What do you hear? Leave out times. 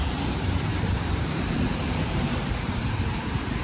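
Steady traffic noise from wet city streets: a constant hiss with an uneven low rumble underneath, and no distinct single events.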